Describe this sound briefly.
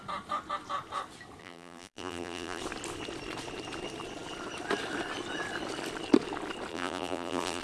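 Chickens clucking.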